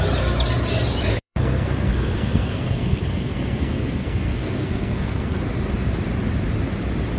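Caged birds chirping over a motorcycle engine, cut off by a brief dropout about a second in, then steady road traffic noise.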